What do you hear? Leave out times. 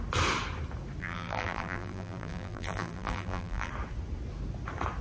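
Blue-and-gold macaw cracking a walnut shell with its beak.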